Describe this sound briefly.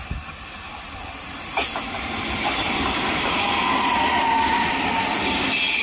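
Berlin S-Bahn class 483/484 electric train pulling into the station.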